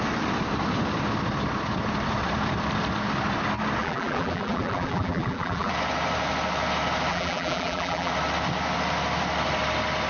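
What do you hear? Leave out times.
Diesel engines of crawler excavators running under working load as they dig, a steady dense machine noise.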